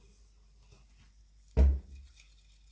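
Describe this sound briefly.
Small handling clicks and faint scraping.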